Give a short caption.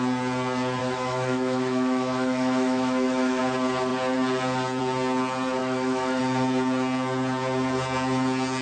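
Hurtigruten ship's horn, sounded from the bridge, blowing one long, steady, low note that starts abruptly.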